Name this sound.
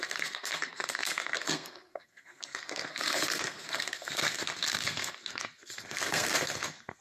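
foil bag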